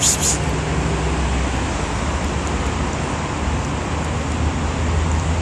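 Steady low outdoor rumble, like distant traffic with wind on the microphone. Right at the start there is a quick run of four or five short, high rustling sounds.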